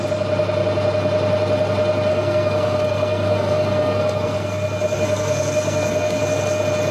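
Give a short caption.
Metal lathe running while a carbide tool takes a facing cut on a turned metal part.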